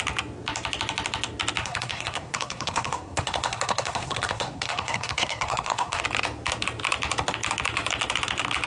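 Fast, continuous typing on a Tecware Phantom 87 mechanical keyboard with Outemu red linear switches and foam in the case and between plate and PCB, in a dense run of key clicks broken by a few short pauses.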